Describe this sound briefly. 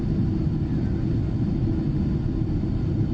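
Steady jet engine and airflow noise heard inside an airliner's cabin in flight at low altitude: a dense, even low rumble.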